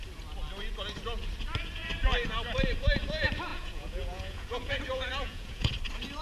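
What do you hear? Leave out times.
Indistinct shouts and calls from players across a five-a-side football pitch, with several sharp thuds of the ball being kicked; the loudest knock comes late on.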